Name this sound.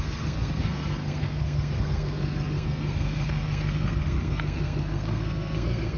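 truck engine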